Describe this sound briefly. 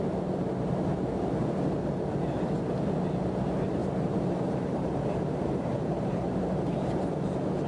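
Airplane cabin noise in flight: a steady rushing drone with a constant low hum beneath it.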